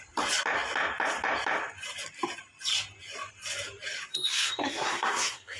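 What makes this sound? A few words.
plywood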